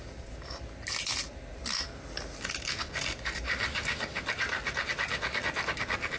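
A flint edge being abraded: a couple of sharp clicks, then fast, even back-and-forth scratching at about nine strokes a second over the last four seconds. This is grinding a striking platform before a punch removal.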